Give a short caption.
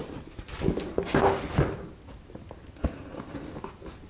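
A small knife slitting the packing tape on a cardboard shipping box: a few short, scratchy tearing strokes.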